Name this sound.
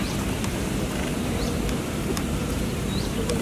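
bird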